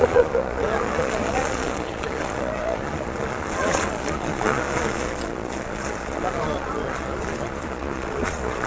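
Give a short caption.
Background chatter of people's voices on and around a swimming pond.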